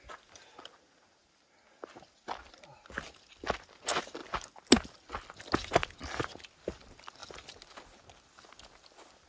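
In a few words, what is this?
footsteps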